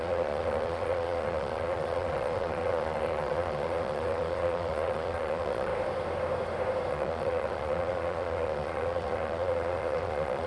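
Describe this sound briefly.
Steady road and engine noise of a car driving at highway speed, heard from inside the cabin, with a constant low drone.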